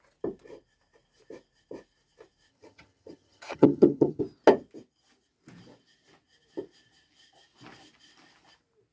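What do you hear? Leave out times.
Wooden rolling pin working dough on a floured metal tray, knocking and clattering against the metal.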